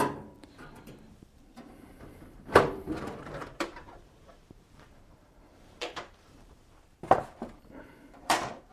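Screwdriver and sheet-metal side panel of a budget midi-tower PC case being handled: several separate sharp knocks and clatters as the panel is unscrewed, slid off and set down. The loudest knock comes about two and a half seconds in.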